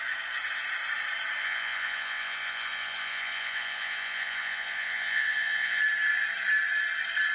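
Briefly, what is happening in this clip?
HO-scale model train running on the layout track: a steady clatter and rattle of wheels on rail, with the Intermountain ES44AC's onboard sound decoder playing diesel engine sound through its small speaker.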